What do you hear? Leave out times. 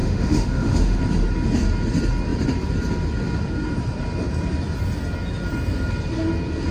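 Union Pacific manifest freight train's cars rolling past at a grade crossing.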